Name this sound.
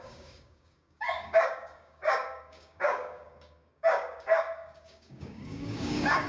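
dog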